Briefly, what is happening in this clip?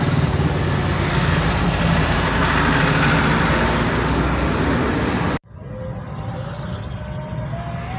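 Traffic and engine noise heard from inside a moving vehicle on a busy street.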